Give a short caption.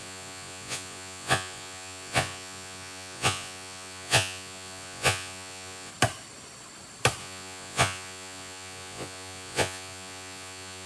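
A machete chopping into a bamboo stalk.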